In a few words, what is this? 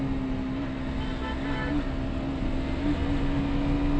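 motorcycle engine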